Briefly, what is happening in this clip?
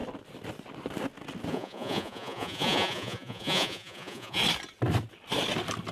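Irregular crunching, scraping and knocking of live king crabs and gear being handled into a plastic tote.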